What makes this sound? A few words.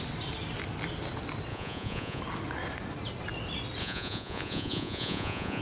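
bird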